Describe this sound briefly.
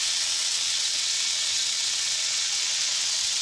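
Genesis right-angle drill running at speed with a small sanding disc pressed against a wooden board: a loud, steady hiss of abrasive on wood over the motor's whine.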